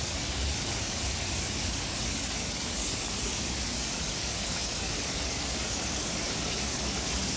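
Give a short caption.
Large waterfall pouring with a heavy flow of water: a steady, unbroken rush of falling water.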